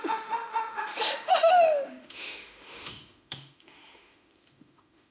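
A woman laughing for about two seconds, then a few short clicks before it falls nearly quiet.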